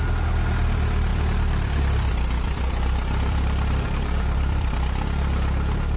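Diesel tractor engines running under load as one tractor tows another out of deep mud. The low engine note deepens and strengthens about two seconds in.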